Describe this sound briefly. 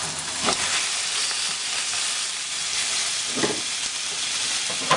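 Minced meat sizzling in oil in a frying pan, a steady hiss.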